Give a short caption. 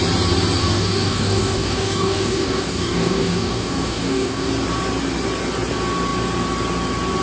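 Steady industrial machinery hum in a factory hall: a continuous hiss under a low drone with a few held tones, unchanging throughout.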